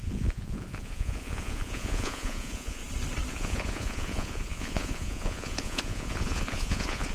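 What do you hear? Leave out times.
Mountain bike riding fast down a dry, rocky dirt trail: wind rushing over the camera microphone, with the tyres rolling over gravel and sharp clicks and rattles from the bike over rocks.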